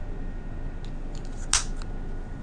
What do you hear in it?
Using My Inhaler
A short session of me shaking my inhaler, then using it. Apologies if it's a little quiet.